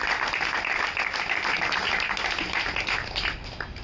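Applause from an audience and performers, a dense patter of many hands clapping that dies away near the end.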